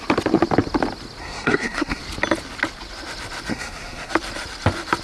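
Sponge scrubbing a falconry block perch in a plastic bucket of soapy water: irregular splashing, rubbing and small knocks of the perch against the bucket.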